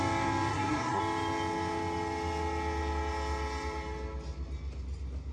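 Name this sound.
freight train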